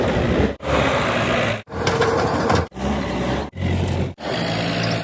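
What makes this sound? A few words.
backhoe loader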